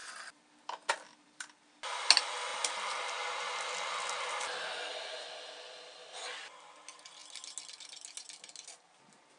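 A few clicks as a kettle is handled, then water poured from the kettle into a mug for about four seconds, splashing steadily and fading out. Light clinks and rattles follow.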